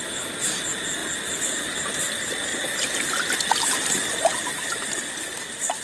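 Water trickling and dripping from a hand net as it is lifted out of the river, with scattered small splashes about halfway through. Behind it, crickets sing steadily, one with an even pulse of about three chirps a second.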